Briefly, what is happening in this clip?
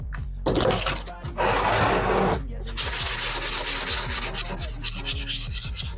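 Sheet of 180-grit sandpaper rubbed on a bare wooden board. A few short, irregular scrapes come first.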